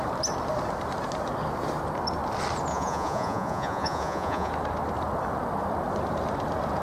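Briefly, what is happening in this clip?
Waterbirds calling.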